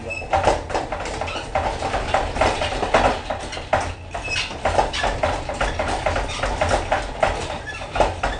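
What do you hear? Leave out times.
Hand-cranked metal honey extractor spinning comb frames.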